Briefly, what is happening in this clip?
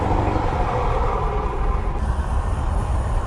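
Scania 164 V8 truck with open straight-pipe exhaust running at road speed: a deep, steady V8 exhaust drone.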